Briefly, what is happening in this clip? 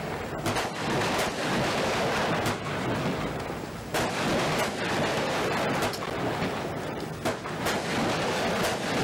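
Lesli 'Crouching Tiger' 36-shot firework cake firing, with shots launching and bursting in quick succession so that the bangs overlap into a dense, continuous barrage.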